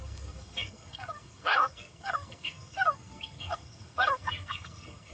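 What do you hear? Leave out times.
Female grey francolin (teetar) calling.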